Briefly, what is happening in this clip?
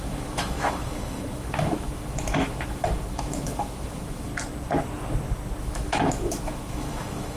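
Scattered clicks of a computer keyboard and mouse, a dozen or so at irregular intervals, over a faint steady hum.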